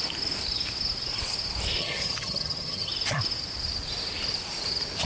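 Insects chirring steadily at a high pitch, with two brief, louder sounds about two seconds apart near the middle and the end.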